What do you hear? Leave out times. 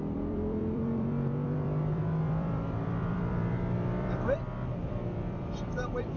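Audi R8's V10 engine at full throttle, heard from inside the cabin.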